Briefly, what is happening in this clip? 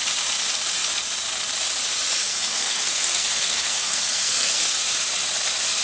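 AFFF foam fire-suppression system discharging through the nozzles in a Cat D10 bulldozer's engine bay: a steady hiss of pressurized spray.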